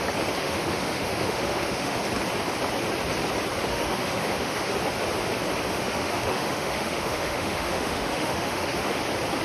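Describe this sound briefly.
River water flowing steadily, a constant even rush with no let-up.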